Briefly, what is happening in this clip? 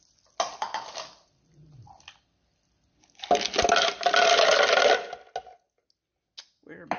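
Kitchen prep sounds: scattered knocks and clinks of cups and jug.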